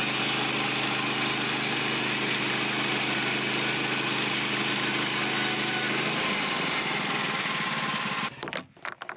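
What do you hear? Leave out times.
Sawmill engine running steadily while the blade saws through a log.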